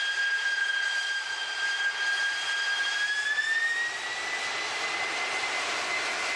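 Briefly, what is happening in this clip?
Jet airliner engines running steadily with a high whine.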